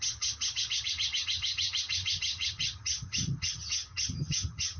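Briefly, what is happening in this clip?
Caged grey-cheeked bulbul (cucak jenggot) calling loudly.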